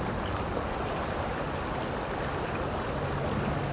Lithuania, Utena, river and city hum